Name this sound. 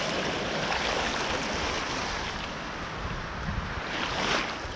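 waves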